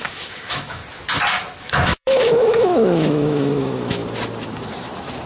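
A few faint clicks and a short bump, then a cat's drawn-out yowl just after one and a half seconds in that falls steeply in pitch into a long low growl, slowly fading.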